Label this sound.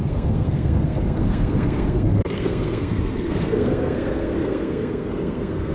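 wind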